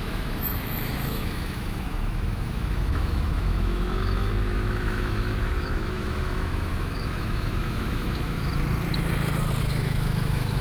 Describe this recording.
Traffic Sound, In the railway level crossing, Trains traveling through, Insects sound